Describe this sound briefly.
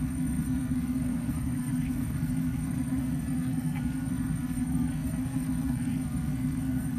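Steady low drone of engine and airflow noise inside the passenger cabin of an Airbus A330-200 climbing after takeoff, even in level throughout.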